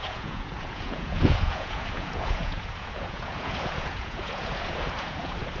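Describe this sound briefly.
Water rushing and splashing along the hull of a sailboat under way under sail.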